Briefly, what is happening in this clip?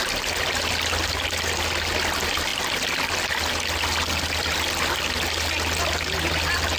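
Rushing water at a rocky pool below a small waterfall, giving a smooth, even hiss.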